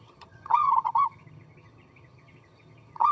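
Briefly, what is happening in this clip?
Caged decoy zebra dove (merbok) cooing.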